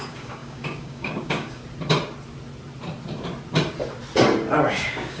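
Heat gun running steadily over freshly poured epoxy resin to draw out bubbles, with several sharp knocks along the way.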